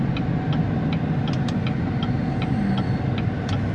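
Pickup truck's turn-signal indicator ticking steadily, about three clicks a second, over the low hum of the engine inside the cab.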